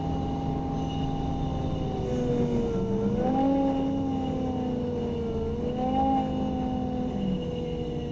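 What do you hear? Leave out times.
A 2014 MAN Lion's City CNG city bus running under way, heard on board.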